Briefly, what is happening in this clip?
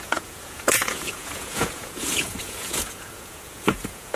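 Rummaging in a backpack: a plastic bag and gear rustling and being handled, broken by a few sharp knocks.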